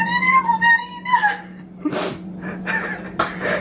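A woman's high-pitched, drawn-out squeal lasting about a second and a half, followed by breathy bursts of laughter: her reaction to a bad-tasting vegan flan.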